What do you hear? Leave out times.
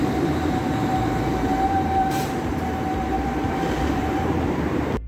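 London Underground train running on the rails with a steady rumble.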